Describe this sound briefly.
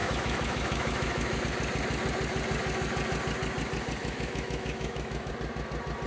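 1957 John Deere 720 two-cylinder tractor engine idling steadily, with an even, regular beat.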